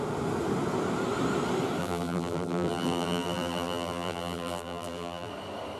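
South Western Railway Class 450 Desiro electric multiple unit pulling away past the platform: a dense rumble of wheels on rail that eases as the rear coaches go by. A steady high whine joins it about two and a half seconds in, with a couple of brief clicks.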